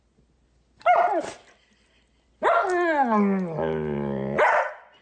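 Giant Schnauzer vocalising over his chew bone: a short bark, then a long complaining call that falls in pitch into a low growl, then two more short barks. This is a dog guarding his bone when someone tries for it.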